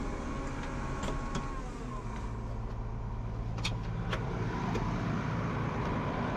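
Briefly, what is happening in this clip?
Tractor engine running steadily while driving across a field.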